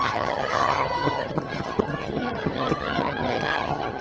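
Children shouting and calling out to each other, with one loud high-pitched shout in the first second, over general crowd chatter.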